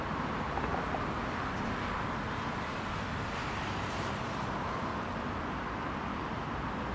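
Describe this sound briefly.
Steady road traffic on a multi-lane avenue: cars passing with tyre noise over the low hum of engines from a line of vehicles.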